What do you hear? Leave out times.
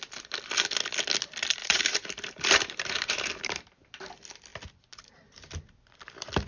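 Foil trading-card pack wrappers crinkling and tearing as packs are opened and handled, in irregular bursts with a few short pauses, and a few soft thumps.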